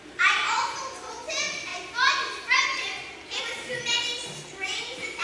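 A child's high-pitched voice speaking lines in short phrases, echoing in a large hall.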